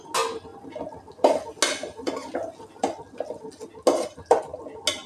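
Metal spoon stirring chicken masala in a pot, with irregular clinks and scrapes as it knocks and drags against the pot.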